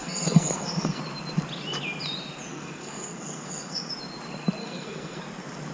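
Songbirds singing high, chirping phrases, with the walker's footsteps on a dirt path as short soft knocks, about two a second at first, then one more near the end.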